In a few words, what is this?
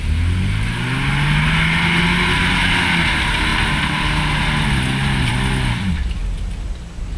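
car engine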